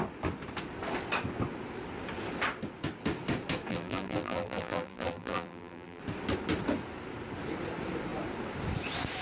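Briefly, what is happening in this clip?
Hammer tapping a board panel held in bar clamps, knocking the glued joint into line. A few scattered knocks.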